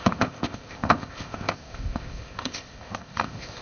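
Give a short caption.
Framed pictures knocking and clacking against one another as a hand flips through them in a cardboard box: irregular sharp knocks.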